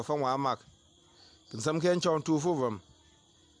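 A man's voice reading aloud in Lamnso', in three phrases with short pauses between, over a thin steady high-pitched tone.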